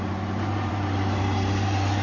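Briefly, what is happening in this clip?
Komatsu PC200 hydraulic excavator's diesel engine running steadily at close range, a deep even hum with small shifts in note.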